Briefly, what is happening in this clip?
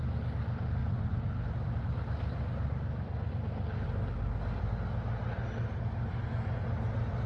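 Loaded freight coal train rolling past a grade crossing: a steady, loud low rumble of the hopper cars on the rails.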